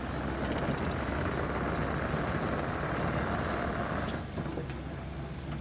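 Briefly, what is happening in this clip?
2019 Volvo ECR88D compact excavator's diesel engine running steadily while the machine swings and works its boom hydraulics.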